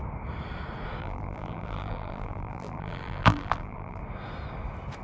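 Two sharp knocks in quick succession about three and a half seconds in, the second fainter, over a steady low background hiss.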